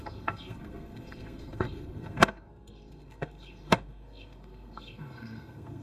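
Scattered sharp knocks and clicks of hands working the engine splash cover inside a Daewoo Matiz's wheel arch, the loudest knock about two and a half seconds in and another a second and a half later. Small birds chirp throughout.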